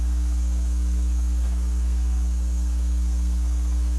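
Steady electrical mains hum in the church's sound system, a constant low buzz with a few higher overtones, with one faint click about one and a half seconds in.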